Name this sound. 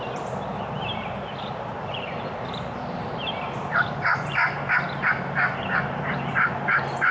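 turkey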